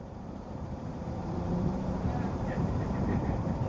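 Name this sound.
car engine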